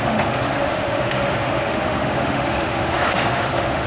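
A hooked bighead carp splashing once, sharply, at the water surface about three seconds in, over a steady low drone with a faint hum.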